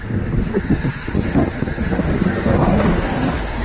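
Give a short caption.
Wind buffeting the microphone in uneven gusts, a rough low rumble.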